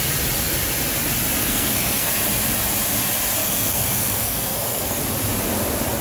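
Steady hiss of water spraying onto a cargo van from the spray arm of a Ryko Radius automatic car wash, heard from inside the cabin. It cuts off near the end.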